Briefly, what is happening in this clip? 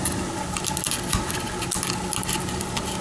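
Steel lock pick working the pins of a Chateau C970 disc padlock against a tension wrench: small, irregular metallic clicks and ticks, coming in clusters.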